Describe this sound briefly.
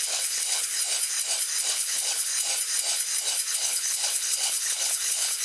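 Quarter-scale model Sturgess and Towlson V-twin steam engine running at an even speed, with a steady, rapid rhythmic beat.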